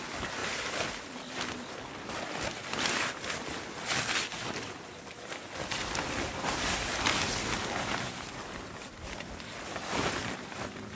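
Gusty wind rushing over the microphone, swelling and easing every second or two.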